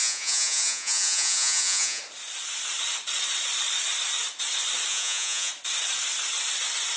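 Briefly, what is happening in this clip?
Spray paint hissing out of the nozzle in a long run of sprays with short breaks, coating a plastic part.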